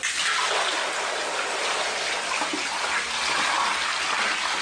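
Water poured steadily from a plastic jug into a stainless-steel basin already part-filled with water and beef hooves, a continuous gushing splash that stops at the end, filling the basin to blanch the hooves.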